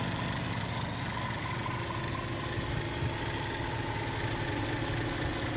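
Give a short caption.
Jeep Grand Cherokee WJ under the hood with the engine running and a newly fitted electric radiator fan motor running noisily: the new fan motor is faulty and sounds bad.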